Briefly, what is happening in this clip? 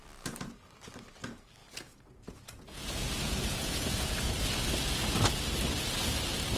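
A few soft knocks and clicks.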